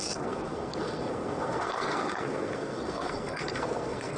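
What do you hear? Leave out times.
Shallow sea water lapping and sloshing steadily, with scattered small splashes and ticks.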